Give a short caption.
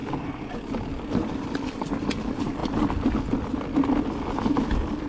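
Mountain bike rolling down a dirt singletrack strewn with dry leaves: tyres crunching over dirt and leaves with a steady rush of noise, and the bike rattling and knocking over bumps.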